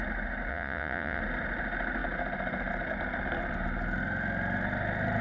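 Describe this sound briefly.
KTM 990 Supermoto R's V-twin engine heard from the bike itself, revs falling as it slows into a hairpin.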